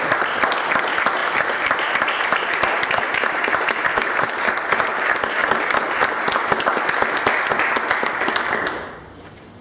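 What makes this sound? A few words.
applause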